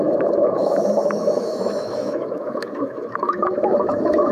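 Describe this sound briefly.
Scuba divers' exhaled bubbles from their regulators, heard underwater through a camera housing: steady bubbling and gurgling.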